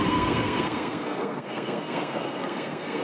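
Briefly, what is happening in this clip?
A Metro Trains Melbourne X'trapolis electric suburban train moving along the station platform.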